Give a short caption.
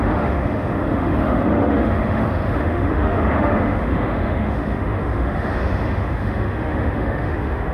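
Jet engines of a Delta Airbus A350 airliner on landing approach with its gear down.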